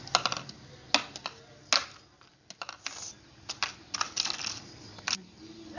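Fingers and fingernails working through hair to pick out nits, making faint crisp clicks and short rustles at an irregular pace, about a dozen in all.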